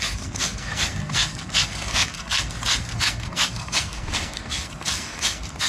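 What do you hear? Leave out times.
Hand-held trigger spray bottle squirting soapy water onto the vinyl of an inflatable mattress.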